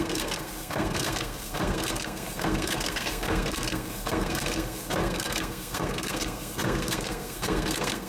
monheim, frohnstr, kettenherstellung - monheim, frohnstr, kettenmaschine 3
werkhalle - kettenherstellung - maschine 03
aufnahme mit direktmikrophonie stereo
soundmap nrw - social ambiences - sound in public spaces - in & outdoor nearfield recordings